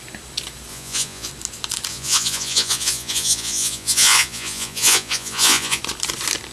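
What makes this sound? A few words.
card pack wrapper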